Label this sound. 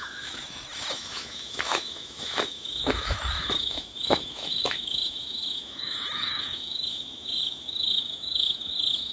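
insects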